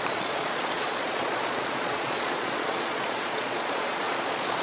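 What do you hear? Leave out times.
Steady outdoor water noise, an even hiss with no distinct splashes or knocks.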